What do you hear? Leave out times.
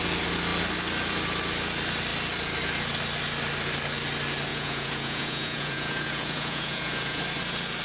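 Wood-Mizer LT15 band sawmill's blade cutting through a red oak log with a steady high hiss over its running engine.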